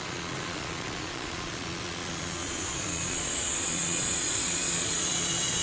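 Electric train noise heard from inside a commuter EMU carriage: a steady low hum, with a rushing hiss that builds from about two and a half seconds in and then holds, as a Taiwan Railway EMU3000 intercity express moves past on the next track.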